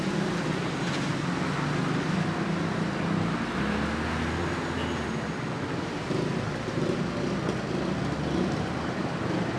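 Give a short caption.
Slow road traffic passing close by on a wet, broken street: car and van engines and tyres, with a motorcycle among them.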